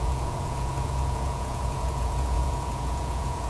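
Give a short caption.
A steady low hum, uneven and engine-like, with a constant thin tone above it and a faint hiss.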